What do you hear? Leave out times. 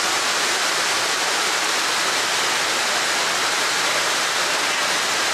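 Steady, even noise of yarn winding and twisting machines running on a textile factory floor, with no distinct beat or tone.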